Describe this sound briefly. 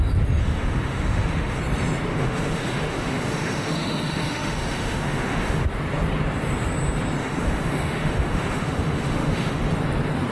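Freight train of loaded container wagons rolling past, the wagons rumbling and rattling over the rails, with high wheel squeal on the curve coming and going.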